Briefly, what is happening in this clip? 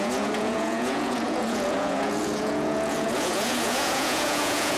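Turbocharged, nitrous-fed 1641cc air-cooled VW flat-four running at full throttle on a drag run, its pitch climbing again and again as it pulls through the gears.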